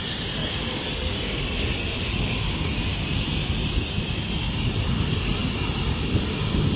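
Steady hiss of compressed air at a plasma cutter's air supply, with a low rumble underneath.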